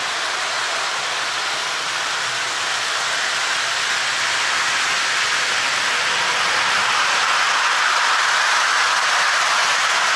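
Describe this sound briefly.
Electric model trains running on their track loops: a steady rushing whir of wheels and motors.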